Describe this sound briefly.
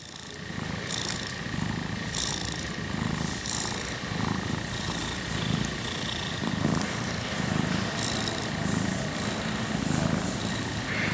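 Russian Blue cat purring steadily, a low pulsing rumble, while its belly and chest are massaged by hand.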